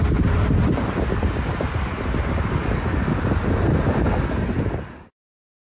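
Wind buffeting the microphone of a phone filming from a moving car on a freeway, over rumbling road noise. The sound cuts off abruptly to silence a little over four and a half seconds in.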